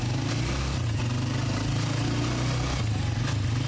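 A vehicle's engine running steadily with a loud low hum and a slight rise and fall in pitch.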